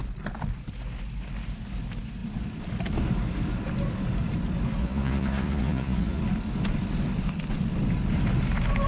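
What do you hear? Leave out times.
Wind buffeting the microphone of a camera on a mountain bike, with the tyres rumbling over a gravel forest road as the bike picks up speed.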